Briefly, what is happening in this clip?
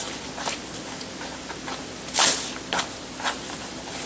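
Chef's knife chopping green onions on a plastic cutting board.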